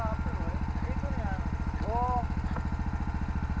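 Small engine on a fishing boat running steadily with an even, rapid low chug, with faint voices over it.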